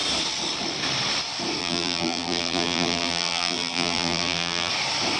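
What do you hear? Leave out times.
Handheld angle grinder cutting a marble slab: a steady, high-pitched whine over a hissing grind, with no break in the cut.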